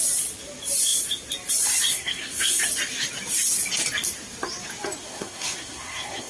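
Birds chirping over a very high hiss that pulses about once a second, with two sharp clicks about four seconds in.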